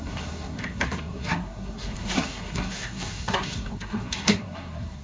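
Plastic clicks and knocks from the turbo brush head of a Grundig cordless vacuum as its housing and parts are handled and pried apart by hand. About six separate knocks, the loudest a little past three-quarters of the way through.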